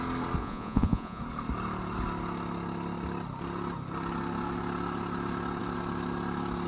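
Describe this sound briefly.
Go-kart engines running hard, their pitch rising and falling as they speed up and slow down.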